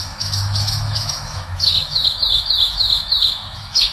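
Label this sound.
songbird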